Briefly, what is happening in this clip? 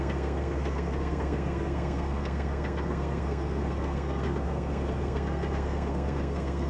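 Caterpillar D8K crawler dozer's six-cylinder diesel engine running steadily with a deep, even drone heard close to the machine.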